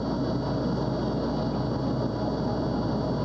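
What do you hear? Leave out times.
Steady in-flight cockpit noise of an SR-71 Blackbird: an even, unchanging rush with a faint steady hum, with no change in level.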